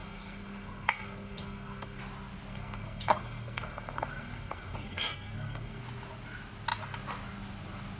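Metal hand tool clinking and tapping against the bolts of a scooter's crankcase cover as they are loosened: a handful of sharp clicks, the loudest a ringing metal clink about five seconds in.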